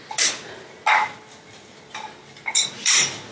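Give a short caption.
A pair of nunchucks swung fast, one in each hand: a string of short, sharp swishes and clacks at an uneven pace.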